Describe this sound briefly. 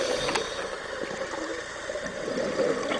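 Scuba diver breathing through a regulator underwater.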